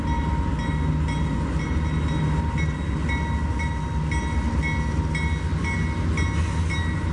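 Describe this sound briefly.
A train running by with a loud, steady low rumble.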